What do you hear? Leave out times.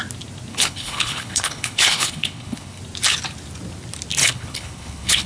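Handling of Crayola's pink clear glitter slime, which has a stiff, putty-like texture.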